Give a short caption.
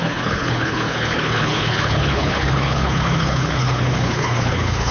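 A car engine running close by.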